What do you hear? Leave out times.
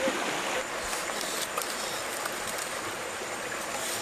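Shallow, rocky river running: a steady rush of flowing water.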